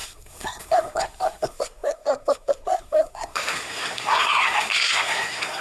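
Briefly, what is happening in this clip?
A run of animal calls.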